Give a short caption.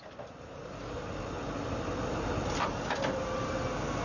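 Ford F450 Super Duty's 6.4-litre V8 turbo diesel idling while the Snow Dogg plow's hydraulic pump runs in repeated spells, a steady whine that shifts in pitch as the blade is angled and raised, with sharp clicks as it starts and stops.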